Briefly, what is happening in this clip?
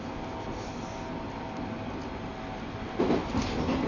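JR East 701-series electric train running between stations, heard from inside the car: a steady rumble of wheels on rail.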